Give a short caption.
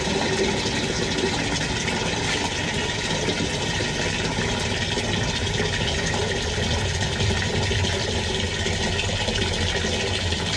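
Water running from the tap of a plastic water storage tank into a plastic bucket, a steady splashing rush of filling water.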